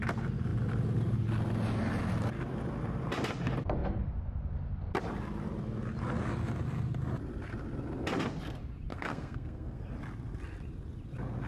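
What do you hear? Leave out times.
Skateboard wheels rolling on asphalt, broken by repeated sharp clacks of the board popping, landing and slapping the ground as tricks are tried off a small kicker ramp.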